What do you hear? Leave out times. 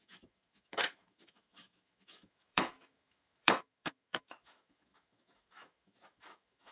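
Drill press spinning an adjustable circle cutter into plywood to bore a 52 mm bearing seat.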